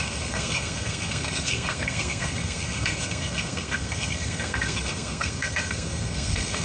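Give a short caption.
Metal ladle scraping and clinking against a steel wok as mee goreng is stir-fried, in quick irregular strokes over a steady low rumble.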